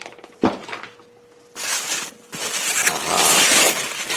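White packing wrap rustling and crinkling as it is pulled back inside a cardboard box, loud from about two seconds in, after a single thump near the start.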